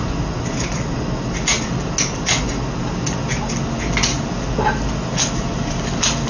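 Kitchen scissors snipping food in a wok: about half a dozen short, sharp snips at irregular intervals.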